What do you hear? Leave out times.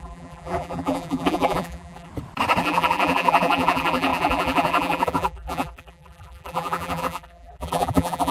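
Handsaw cutting through wood.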